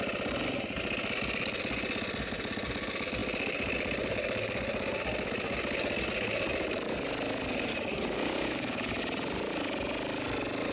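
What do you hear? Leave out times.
Dirt bike engine running as the bike is ridden slowly over a rough trail.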